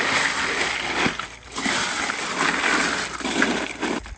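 Ice in a cooler crunching and sloshing as hands shift pieces of raw deer meat through it to chill them evenly. The rattling noise runs with a brief lull just before one and a half seconds in and dies away about four seconds in.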